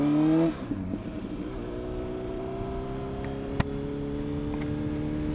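Honda CBR1000RR inline-four engine pulling up through the revs under throttle, then dropping away abruptly about half a second in, as at a gear change, and running on steadily at lower revs with slowly climbing pitch. The owner says its throttle bodies have never been synchronised. A single short click sounds near the middle.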